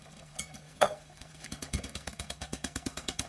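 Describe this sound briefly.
Wire whisk beating eggs and vanilla in a cut-glass bowl.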